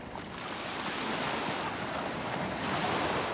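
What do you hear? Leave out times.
Small waves washing onto a beach.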